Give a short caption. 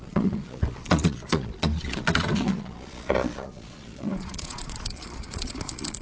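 Knocks and thuds of a caught vermilion rockfish and its tackle being handled and unhooked on a boat deck.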